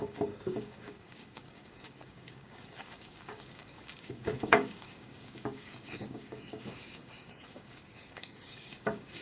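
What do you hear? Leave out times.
Handling noise from a DC power cable and its metal barrel-plug tips in gloved hands: soft rubbing with a few clusters of small clicks and taps.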